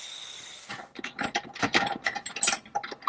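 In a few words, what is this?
pressure pot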